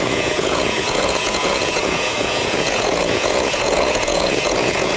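Handheld electric mixer running steadily, its beaters whipping cake batter of butter, sugar and eggs in a bowl.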